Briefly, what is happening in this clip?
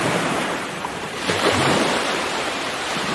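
Ocean surf: small waves breaking and washing up on a sandy beach.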